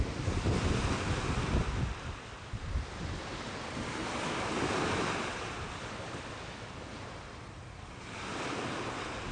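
Gusty wind buffeting the microphone, a rushing noise that swells and eases, with no engine or horn standing out.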